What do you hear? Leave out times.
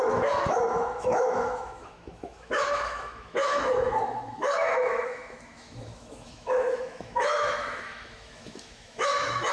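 Dogs in shelter kennels barking in quick succession, almost without a break, with short lulls now and then.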